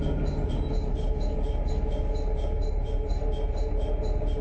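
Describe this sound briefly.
Diesel railcar heard from inside the carriage rolling through a station: a steady low rumble of engine and wheels.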